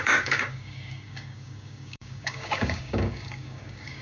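Silicone spatula stirring freshly added sugar into hot milk in a metal pan: liquid sloshing, with a gritty scrape of undissolved sugar grains on the pan bottom, in irregular strokes over a steady low hum.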